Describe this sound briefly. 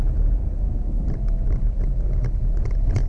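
Jeep Renegade driving on a dirt road: a steady rumble of engine and tyres, with frequent short knocks and rattles from bumps in the road.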